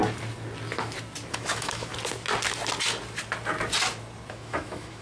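Irregular clicks, taps and rustles of hand-held handling, coming every few tenths of a second, over a faint low hum.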